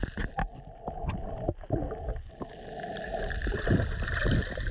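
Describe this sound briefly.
Muffled underwater noise from a camera held below the surface.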